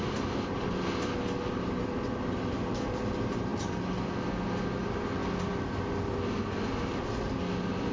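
SeaBus passenger ferry's engines running steadily under way, a constant low hum with steady tones, heard from on board.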